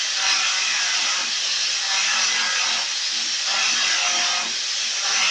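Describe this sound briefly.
Rough, repeated scraping or rubbing strokes, like a tool working a hard surface.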